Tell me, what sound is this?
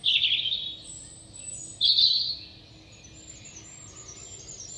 Soundscapes > Nature
Recorded from 05:37 BST, with sunrise being at 05:26 BST. Unbroken recording with nothing removed. This is a suburban residential area with an oak tree nearby. Sounds include: European Robin Common Wood Pigeon Eurasian Magpie Dog barking Recorded with Zoom F1 Essential and Earsight stereo pair mics.